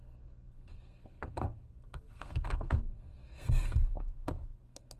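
Handling noise as the recording device is moved: a scattered run of clicks and taps, with one heavier thump about two-thirds of the way through.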